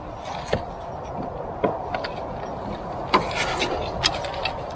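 A few sharp knocks and clicks, about four spread across a few seconds, from handling the catch and gear in a kayak, over a steady background hiss.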